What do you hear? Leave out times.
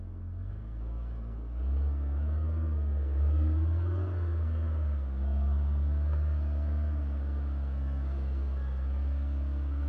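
Off-road vehicle's engine running at low speed as it crawls along a rough dirt trail.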